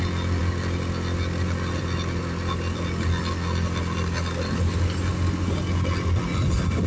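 Small motorcycle engine running steadily at low revs as it rides along, a constant low hum, with a few louder bumps about six and a half seconds in.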